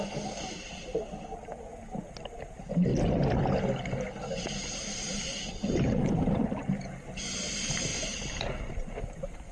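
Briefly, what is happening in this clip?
Scuba diver breathing through a regulator underwater. A hissing inhale through the demand valve alternates with a loud burst of exhaled bubbles, about six breaths in a steady rhythm.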